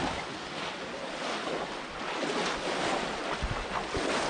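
Shallow muddy pond water splashing and sloshing as people wade and stoop in it, pushing bamboo cone fish traps down into the water, with irregular splashes about once a second.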